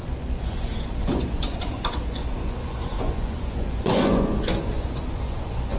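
Steel saw head of a Woodland Mills MH126 portable sawmill being handled on its frame, engine off: a few light clicks, then about three and a half seconds in one loud metallic clank that rings briefly.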